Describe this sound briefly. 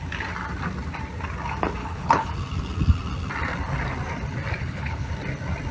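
Motorized Thomas & Friends toy trains whirring along plastic track, wheels rattling, with a few clicks along the way.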